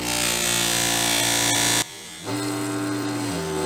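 Bench grinder motor running with a steady electric hum, driving a cloth buffing wheel. For the first two seconds a small steel ratchet part pressed against the wheel adds a loud bright hiss, which cuts off suddenly, leaving the motor hum.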